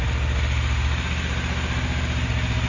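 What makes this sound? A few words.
motorcycle engine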